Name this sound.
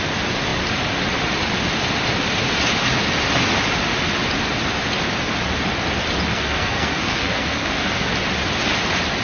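rain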